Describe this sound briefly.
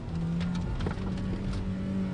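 Honda Civic's petrol engine heard from inside the cabin, revving up and dropping back over and over as the car accelerates hard and lifts off round a tight course. The engine pitch climbs in short rising sweeps about half a dozen times.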